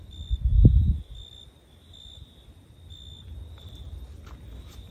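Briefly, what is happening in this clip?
A cricket chirping.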